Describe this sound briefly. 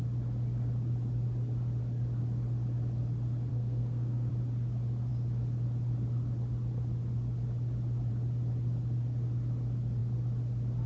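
Freight train passing outside, a steady low rumble muffled through a closed window.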